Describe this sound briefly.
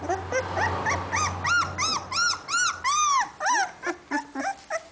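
Two-week-old hovawart puppies whimpering and squeaking: a rapid string of short, high cries that rise and fall in pitch.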